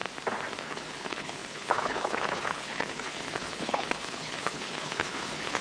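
Steady hiss scattered with irregular clicks and pops, the surface noise of an old optical film soundtrack.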